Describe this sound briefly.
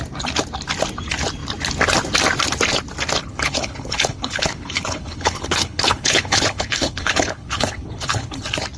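A pig eating a wet mash of chopped green leaves from a metal bowl: a quick, irregular run of wet smacks and slurps as it chews and laps.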